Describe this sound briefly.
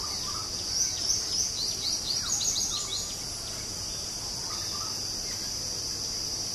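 Steady high-pitched insect drone throughout.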